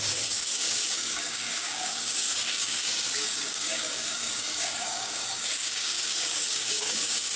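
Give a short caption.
Kitchen tap running steadily into a plastic colander of drained canned mixed vegetables in a stainless steel sink, rinsing them.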